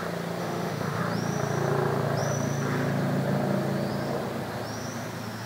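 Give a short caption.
A motor vehicle passing.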